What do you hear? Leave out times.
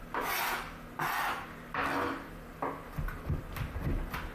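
Chef's knife mincing garlic on a plastic cutting board.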